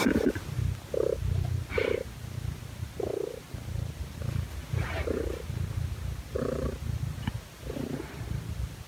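Ragdoll cat purring right at the microphone: a low, steady rumble that swells softly about once a second with its breathing. A brief louder sound comes at the very start.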